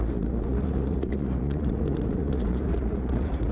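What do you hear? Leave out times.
Wind buffeting a handlebar-mounted GoPro Hero5 Black's microphone on a road bike riding at about 15 mph: a loud, steady low rumble, with scattered faint clicks from road vibration.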